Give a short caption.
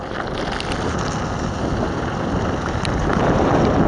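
Rolling rumble of an electric off-road skateboard's pneumatic all-terrain tyres over wet dirt and gravel, with wind buffeting the board-mounted camera's microphone.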